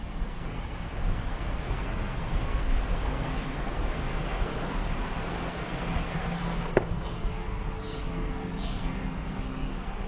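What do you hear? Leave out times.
Woodland ambience fading in.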